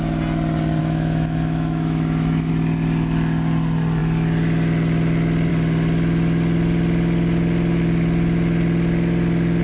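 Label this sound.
truck engine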